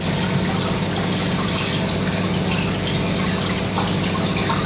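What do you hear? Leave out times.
Reef aquarium's water circulation: steady trickling and dripping water over a low, steady pump hum.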